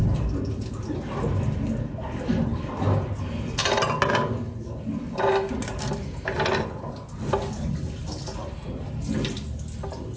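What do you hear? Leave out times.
Water trickling and dripping from the deck hose as it is worked off its fitting on the engine's heat exchanger, with irregular knocks and rubbing from the hose and fittings being handled.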